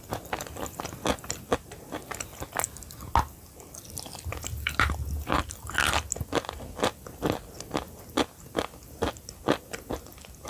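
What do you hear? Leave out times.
Close-miked crunching and chewing of clay: many sharp, irregular crunches as white clay pieces coated in wet grey clay are bitten and chewed.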